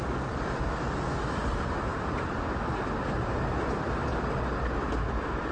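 Steady traffic noise from a congested city road, with cars and a city bus moving slowly in heavy traffic.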